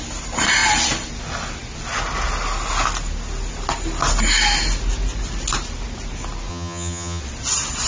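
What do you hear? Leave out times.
Handling noises from working a laptop LCD panel apart by hand: scattered scrapes and rustles with small plastic clicks.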